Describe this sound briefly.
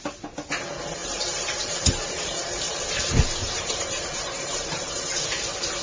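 Kitchen tap running into a stainless steel sink while hands are washed under it.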